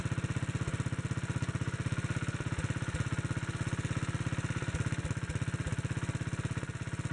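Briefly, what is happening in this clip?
Kohler K91 single-cylinder engine on a 1957 Wheel Horse RJ-35 garden tractor, running at a steady speed with an even firing beat.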